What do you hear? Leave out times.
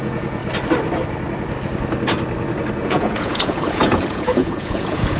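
Sailboat's engine running steadily as the boat motors along, with water rushing past the hull and wind on the microphone. A few short sharp knocks or splashes stand out.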